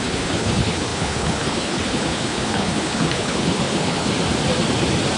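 Steady rush of a mountain stream cascading over rocks, growing slightly louder toward the end.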